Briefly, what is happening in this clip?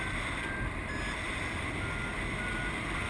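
Steady wind rush on the microphone in paraglider flight, with a flight variometer's short beeps stepping up and down in pitch: the climb tone, sounding while the glider rises in ridge lift.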